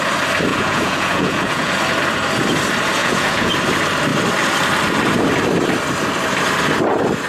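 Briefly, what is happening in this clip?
Kubota combine harvester running steadily while cutting rice: a steady diesel engine drone mixed with the noise of the cutter and threshing gear, with a steady higher whine joining in the later part.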